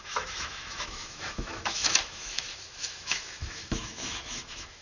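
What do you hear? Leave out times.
Pencil lead scratching across paper in cursive handwriting.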